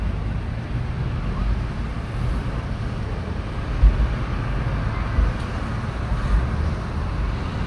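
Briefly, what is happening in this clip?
Low steady rumble of a car heard from inside its cabin, the engine running while the car waits or creeps forward.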